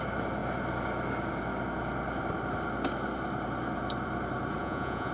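Dive boat's engine running steadily under a hiss of wind and water, with two faint clicks about two and a half and three and a half seconds in. The sound cuts off abruptly near the end.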